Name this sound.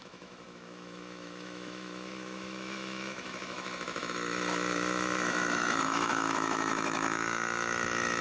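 dirt bike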